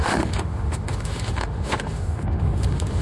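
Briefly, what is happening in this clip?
Clear plastic film on a bento box crinkling and crackling as it is pulled off by hand, a series of crackles over a steady low rumble.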